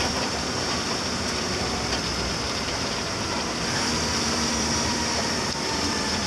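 A bus engine running and its tyres on a gravel road, heard from inside the cabin as a steady drone and rumble while the bus drives slowly along.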